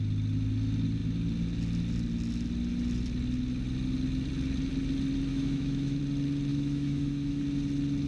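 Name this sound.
aircraft engine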